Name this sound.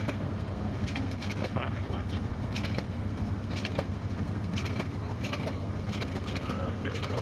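stationary engine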